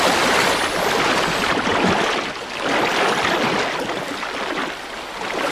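Water splashing and rushing as a pod of dolphins races through the surface, surging and easing with brief lulls.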